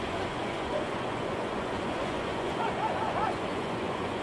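Steady rush of floodwater, with a few faint short high calls about three seconds in.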